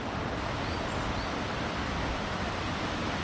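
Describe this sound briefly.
Steady rushing of river water.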